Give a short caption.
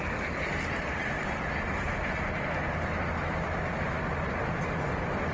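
Steady background rumble and hiss with no distinct events.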